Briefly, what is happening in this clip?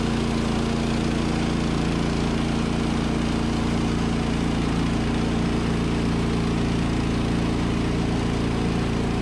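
Woodland Mills HM130max portable band sawmill running steadily at high revs as the band saw cuts through a pine log.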